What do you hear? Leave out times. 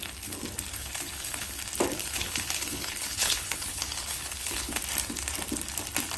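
Minced meat and onions frying in margarine in a nonstick pan, sizzling steadily, with a silicone spatula scraping and stirring against the pan in frequent short strokes.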